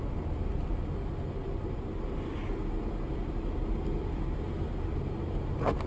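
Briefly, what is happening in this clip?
Steady road and engine rumble from a moving vehicle, with a couple of sharp clicks.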